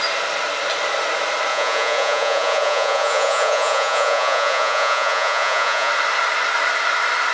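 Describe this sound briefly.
A few light knocks and clicks.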